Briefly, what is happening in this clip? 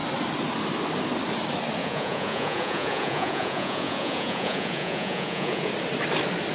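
A rocky mountain stream rushing over boulders and small falls.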